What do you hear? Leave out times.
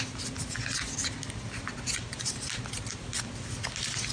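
Origami paper being folded and creased by hand: irregular soft crinkles and rustles with short crisp ticks as the folds are pressed, over a faint steady low hum.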